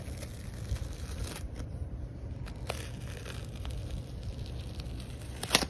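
Adhesive detox foot pad being peeled off the sole of a foot: faint crinkling and tearing of the pad's paper backing and adhesive pulling from the skin, with a few small ticks and one sharp click near the end.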